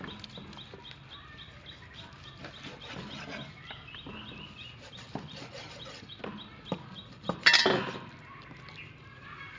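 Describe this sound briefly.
Cleaver knocking through raw beef onto a wooden chopping board, with birds chirping rapidly and chickens clucking around.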